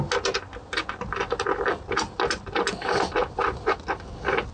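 Metal bolts clinking and scraping against the metal mounting box of a boat seat suspension as they are slid through its holes and lined up: a quick, irregular run of small metallic clicks and rattles.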